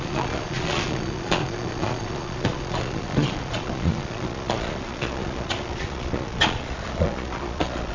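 Footsteps on a hard floor: irregular clicks and taps as a large dog with a splinted hind leg walks beside its handler, over a steady low room hum.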